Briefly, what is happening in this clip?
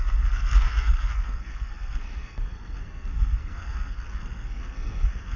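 Wind buffeting a GoPro Hero 2's microphone during a run downhill, a steady low rumble. Over it, the hiss of edges scraping across packed snow swells and fades several times as the rider turns.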